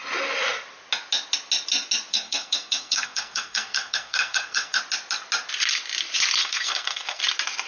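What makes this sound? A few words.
water tap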